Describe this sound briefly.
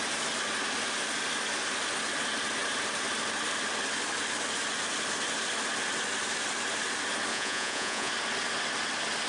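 John Deere 5320 tractor's diesel engine running steadily under load while powering a John Deere 270 disc mower cutting standing grass. The mower and engine make a continuous, even mechanical drone with a constant whine in it and no change in pace.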